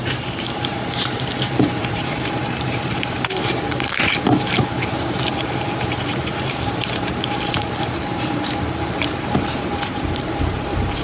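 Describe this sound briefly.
Homemade slime being stretched, folded and squeezed between the hands, crackling and giving irregular sharp pops.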